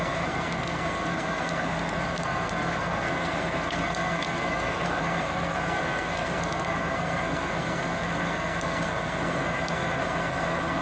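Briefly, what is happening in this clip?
A fire engine idling steadily, a constant engine hum, with scattered sharp crackles and pops from the burning wooden house.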